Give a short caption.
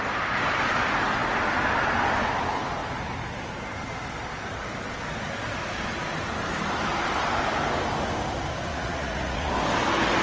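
CAF Urbos 100 trams running past on the tram line, mixed with cars passing on the road alongside: a series of swells of rolling and tyre noise that rise and fade.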